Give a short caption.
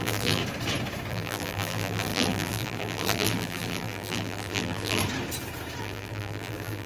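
Powertrac Euro 50 tractor's diesel engine running as it pulls a loaded tipping trailer, with loose clanking and rattling from the trailer, growing fainter as it moves off.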